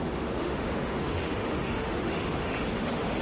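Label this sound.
birds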